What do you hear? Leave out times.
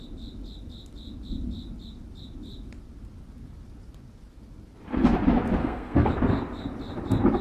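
Thunder rumbling low under steady rain, with a few sharp crackles from a wood fire. An insect chirps now and then in short trains of quick, evenly spaced pulses.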